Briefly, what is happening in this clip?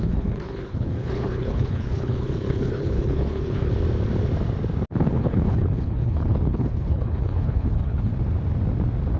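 Dual-sport motorcycle engine running steadily with wind buffeting the microphone.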